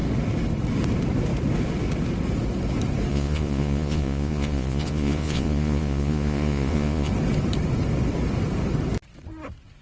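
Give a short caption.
Steady road and engine noise heard inside a Jeep Wrangler cruising at highway speed, a constant low rumble.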